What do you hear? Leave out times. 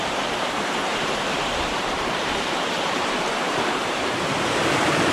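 Small mountain stream rushing over rocks and little cascades.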